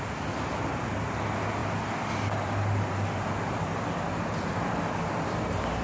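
1982 Honda CB900F Super Sport's air-cooled inline-four engine idling steadily through its mufflers. It gets a little louder near the end as the exhaust comes closer.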